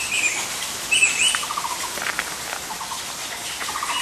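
Background birds calling: short chirps that rise and fall, mixed with quick rattling trills, repeating every second or so. A couple of faint clicks come about one and two seconds in.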